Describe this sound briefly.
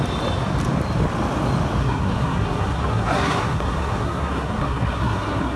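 Motor scooter riding through city traffic: a steady rumble of engine and road noise.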